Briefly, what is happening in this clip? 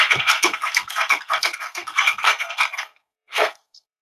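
Dog claws scratching and clicking rapidly on a hard surface.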